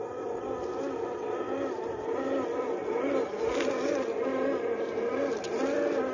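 Scale RC crawler's Hobbywing Fusion 2300KV brushless motor and geared drivetrain whining, the pitch rising and falling in short surges about every half second as the throttle is worked while crawling. Two sharp clicks stand out in the middle.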